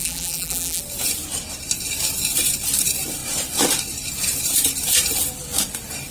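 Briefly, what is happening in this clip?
Hands digging, scooping and squeezing dry, dusty sand in a small pot: gritty crunching and rustling, with irregular clusters of sharp crackles as the grains grind and scrape against the pot.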